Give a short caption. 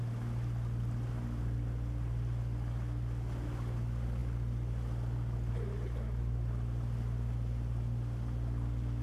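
Canal tour boat's engine running steadily, a low drone that holds the same pitch throughout.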